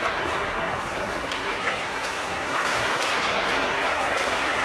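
Ice hockey play: skate blades scraping and carving across the ice in a steady hiss, with several sharp clacks of sticks hitting the puck and the ice.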